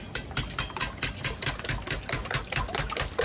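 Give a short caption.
Wire whisk beating a large batch of raw eggs in a stainless steel bowl: fast, even strokes with the whisk clicking against the metal.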